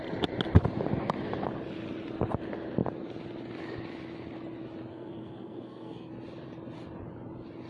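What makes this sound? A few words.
fishing reel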